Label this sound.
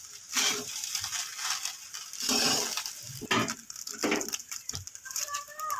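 stirring pan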